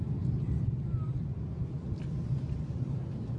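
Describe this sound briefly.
Airliner cabin noise on descent.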